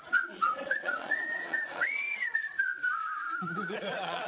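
Three men whistling a tune together in short gliding notes that end in a warbling trill. Studio audience applause and laughter start near the end.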